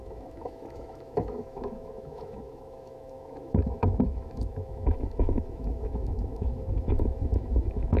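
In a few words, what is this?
fishing reel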